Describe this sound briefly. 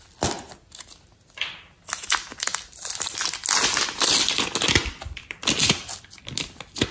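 Hands squeezing and kneading sticky slime, giving crackling and popping clicks.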